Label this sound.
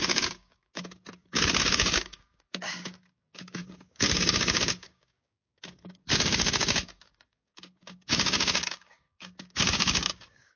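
impact wrench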